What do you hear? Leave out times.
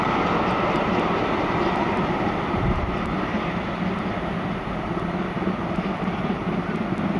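Steam locomotive working a train past, a steady loud rumble and rush of sound with gulls calling over it.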